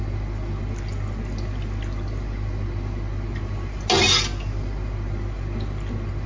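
A ladleful of vinegar pickling liquid poured into a clay dish of fried mackerel, giving one brief splash about three and a half seconds in. A steady low hum runs underneath.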